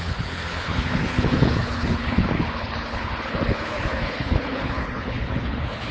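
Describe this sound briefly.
Distant engine drone that swells and fades.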